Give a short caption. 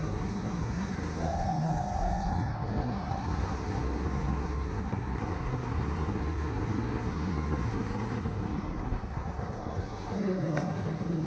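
Go-kart engine heard from the driver's seat at racing speed, its pitch rising slowly as it accelerates and falling away as it lifts off, several times over.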